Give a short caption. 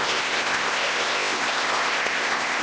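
Audience applause.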